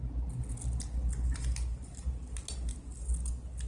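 Small scissors snipping the loose ends of a ribbon rose: several quick, sharp snips, the loudest about two-thirds of the way through, over a low steady hum.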